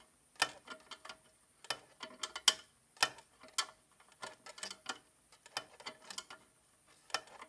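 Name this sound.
ratchet spanner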